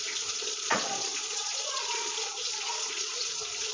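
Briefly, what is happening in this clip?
Steady hiss of water freshly added to a hot pan of fried beef koftas and masala, with a few faint clicks.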